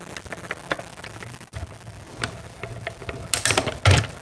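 Cutting plates handled and stacked on a mini hand-cranked die-cutting and embossing machine, then the crank turned to feed the plate sandwich through the rollers: light ticks and clicks, then a few sharp clacks near the end.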